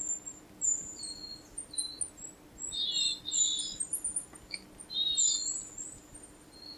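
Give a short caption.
Small forest birds calling: many short, very high, thin calls repeated throughout.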